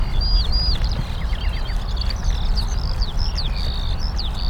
Tempelhofer Feld, Berlin - skylarks and others
sunset, open meadows with high grass, Eurasian skylarks (Alauda arvensis), common kestrel (Falco tinnunculus), corn bunting (Emberiza calandra) among others. People passing-by. Various anthropophonic sounds in the distance.
(SD702, MKH8020)